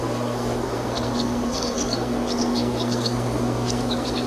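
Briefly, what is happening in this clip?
Airplane's steady drone with a rush of wind, holding two low even tones.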